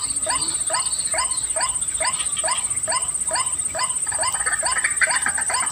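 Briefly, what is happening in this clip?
White-breasted waterhen (ruak-ruak) call played as a bird-trapping lure.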